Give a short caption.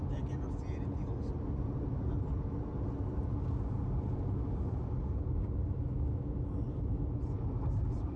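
Steady road and tyre rumble with engine noise, heard from inside a moving car's cabin.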